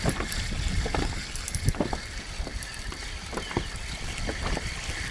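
Wind buffeting the microphone in a steady low rumble, with choppy water lapping against an inflatable boat's hull and scattered small clicks and knocks.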